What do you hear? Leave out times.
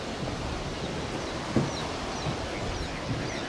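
Open-air lakeside ambience: a steady breeze hiss with short, high bird chirps scattered throughout and a few faint knocks.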